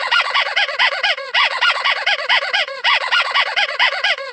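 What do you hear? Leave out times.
Squeaky-toy squeaking.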